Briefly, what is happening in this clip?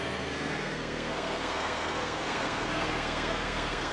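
Motor vehicle engines running steadily as vehicles drive, a continuous low hum with road noise.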